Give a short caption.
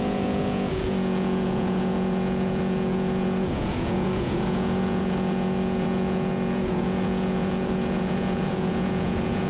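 Mason all-wheel-drive trophy truck's 1000-plus-horsepower race engine heard from inside the cockpit.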